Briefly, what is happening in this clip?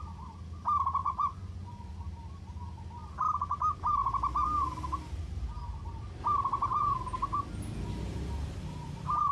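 Zebra dove (perkutut) singing.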